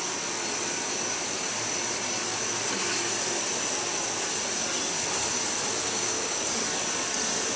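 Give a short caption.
Three-layer PE blown film machine running in production: a steady, loud machine noise with a continuous high whine.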